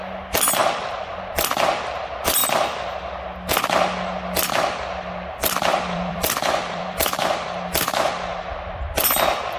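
KelTec CP33 .22 LR pistol fired in a steady string of about ten single shots, roughly one a second, each shot trailing off in a short echo.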